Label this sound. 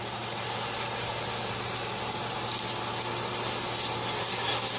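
tractor engine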